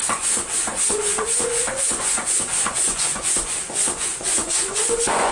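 Hand balloon pump worked in quick, even strokes, about three a second, each stroke a rubbing rush of air as a latex balloon is blown up. A thin squeak rises in pitch twice, and a short, louder rush comes near the end.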